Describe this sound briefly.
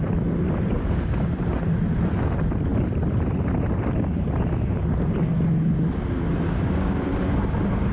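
Yamaha 1800 jet ski's 1.8-litre four-stroke engine running at speed with a steady drone, under heavy wind buffeting on the microphone and water rushing past the hull.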